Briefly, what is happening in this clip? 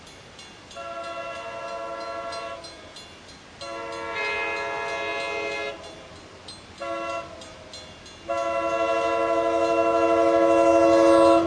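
Diesel freight locomotive's multi-chime air horn blowing the grade-crossing signal: long, long, short, long, each blast louder as the train approaches. Just after the last blast the locomotive reaches the crossing and the rumble of the engine and wheels rises.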